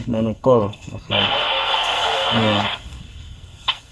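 A man speaking, interrupted in the middle by about a second and a half of steady hiss.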